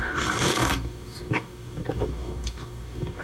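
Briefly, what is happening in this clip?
A person chewing a mouthful of date square, faint.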